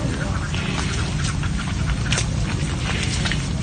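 Water buffalo grazing, tearing and chewing grass: faint, scattered crisp clicks over a low steady rumble.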